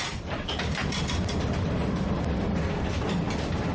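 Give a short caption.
Vintage electric tram running on its track: a steady low rumble of wheels and running gear from inside the car.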